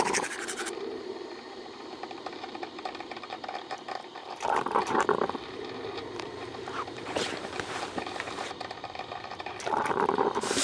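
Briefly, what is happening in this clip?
A string of household sounds: running water and a drip coffee maker hissing as it brews.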